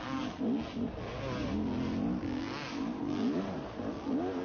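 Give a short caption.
Yamaha YZ250 two-stroke dirt bike engine revving up and down without pause as it is ridden along a rough, rutted trail, with frequent knocks and clatter from the bike over bumps and roots.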